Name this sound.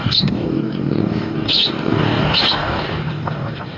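power drill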